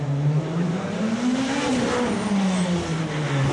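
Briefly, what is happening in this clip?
Skoda Fabia S2000 rally car's naturally aspirated four-cylinder engine revving hard, its pitch rising and falling several times.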